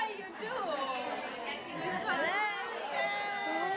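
Chatter: several voices talking over one another around a dining table, with no words clear. Near the end one voice holds a long, steady vowel.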